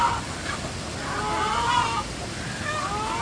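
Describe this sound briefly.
Chickens calling.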